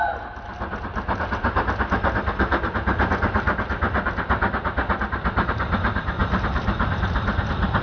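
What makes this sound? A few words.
steam locomotive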